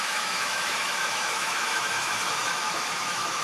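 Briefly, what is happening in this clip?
Model railway trains running on the track: the steady whine of the locomotive motors over the rattle of wheels on the rails.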